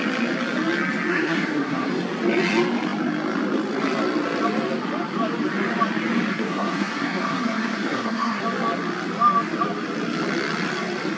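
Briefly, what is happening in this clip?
Motocross dirt bike engines running hard around the track, several bikes revving and easing off in turn, with a voice mixed in throughout.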